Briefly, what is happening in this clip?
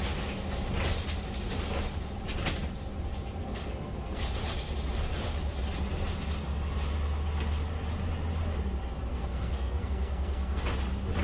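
Scania L94UB single-deck bus with Wright Solar body, heard from inside the saloon while under way. The diesel engine and road noise make a steady low drone that swells and eases, with frequent short rattles from the body and fittings.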